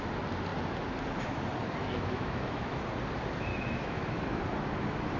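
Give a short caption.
Steady city road traffic, with cars and buses passing.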